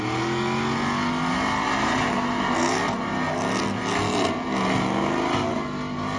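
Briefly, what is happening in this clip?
A pickup truck engine is revved hard and let fall again and again as the truck spins donuts.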